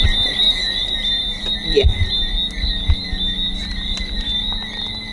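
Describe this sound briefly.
A few soft bumps and rustles as a paperback book is handed over and leafed through.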